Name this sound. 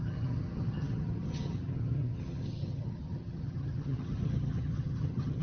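freight train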